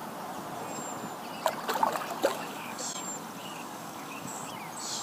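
Hooked bass splashing at the water's surface close to the bank, a few short splashes about one and a half seconds in, over quiet outdoor ambience with faint high chirps.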